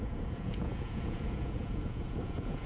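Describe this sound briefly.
Steady wind noise rushing over the microphone of a camera on a racing bicycle moving at speed, heaviest in the low end, with road and riding noise underneath.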